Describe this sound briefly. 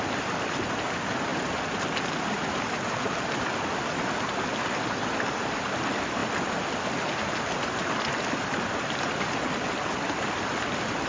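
Small brook running over rocks: a steady, even rush of water.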